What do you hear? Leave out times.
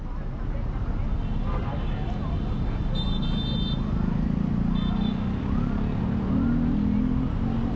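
Busy street traffic of motorbikes and cars running past.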